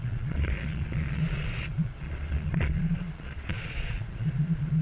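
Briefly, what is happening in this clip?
A car driving on a mountain road, heard through the microphone of a camera mounted outside the car: wind buffets the mic in a low, fluttering rumble over the road noise.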